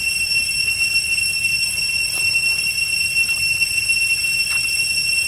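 A steady, high-pitched insect drone, typical of cicadas in the forest canopy, holding one unchanging tone. A few faint clicks sound over it.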